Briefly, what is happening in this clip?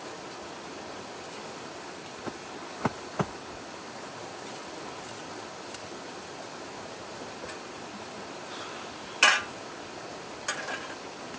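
Split-wood campfire crackling.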